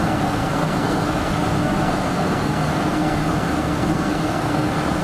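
Cabin noise inside a Boeing 777-200 airliner: a steady drone of engines and air systems with a low, even hum.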